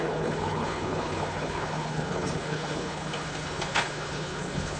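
A steady low mechanical hum, with a short sharp click about four seconds in.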